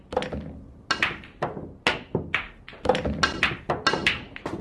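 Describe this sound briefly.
Pool balls clacking during practice shots: the cue tip strikes the cue ball and the balls knock together. There are many sharp knocks at irregular intervals, some in quick pairs.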